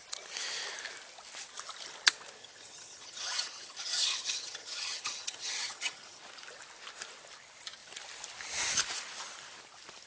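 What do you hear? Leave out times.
Intermittent short rasping and rustling handling noises, several over the stretch.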